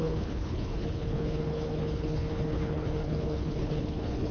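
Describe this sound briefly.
Motorcycle engine running at road speed, its note easing down in pitch in several steps over the stretch, under heavy wind rush on the camera microphone.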